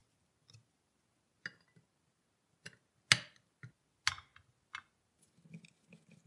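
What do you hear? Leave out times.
Small metal parts of a cast-iron mechanical coin bank being handled and fitted together: faint clicking and scratching.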